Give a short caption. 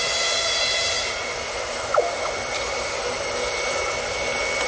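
A 2TE116 twin-section diesel locomotive, with its 16-cylinder diesel engines working, hauls a train of tank cars towards and past the listener, its rumble and wheel noise growing steadily louder.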